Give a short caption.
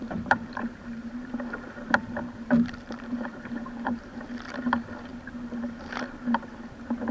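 Water rushing along a surfski's hull as it is paddled through rough, wind-driven sea, with irregular sharp splashes from the wing paddle blades and waves. A steady low hum runs underneath.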